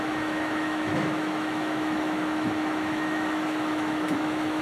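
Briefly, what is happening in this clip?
Electrolux Ultralux vacuum cleaner running with a steady hum and a faint high whistle, with a few small clicks along the way.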